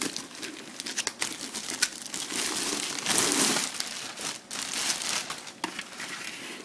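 Clear plastic bag crinkling and crackling as a helmet is unwrapped from it. The crinkling is loudest about three and a half seconds in and dies away near the end.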